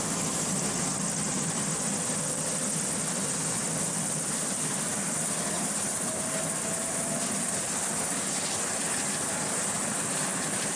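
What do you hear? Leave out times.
Sikorsky S-61 helicopter's twin turboshaft engines starting up for warm-up.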